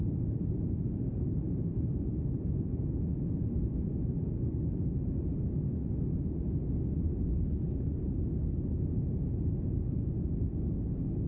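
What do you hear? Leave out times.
Jet airliner's engines running at low taxi power, heard inside the passenger cabin as a steady low rumble.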